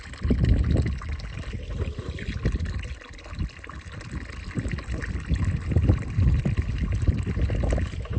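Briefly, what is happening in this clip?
Water running and trickling steadily from a natural spring fountain, under a low rumble that rises and falls and drops out briefly a few times.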